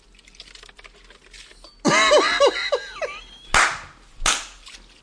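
A man bursts out laughing about two seconds in, a quick high-pitched run of laughs, then claps his hands twice, two sharp loud claps.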